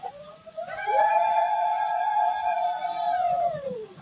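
A long, high-pitched held tone lasting about two and a half seconds, rising as it begins and sliding down at the end.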